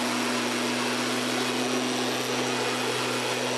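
STIHL backpack mist blower's two-stroke engine running at a steady speed as it blows out acaricide spray: a constant loud drone with an unchanging hum underneath.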